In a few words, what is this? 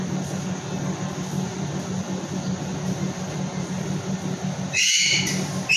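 microwave oven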